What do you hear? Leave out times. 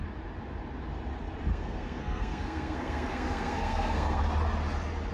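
Wind buffeting the microphone over passing road traffic.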